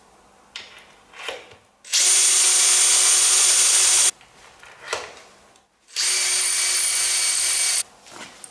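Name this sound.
drill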